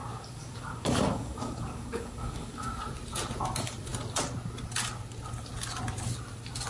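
A loud thump about half a second in, as a small animal lands after jumping down into a wicker playpen, then light scattered taps and scratches of small paws on the wicker and floor.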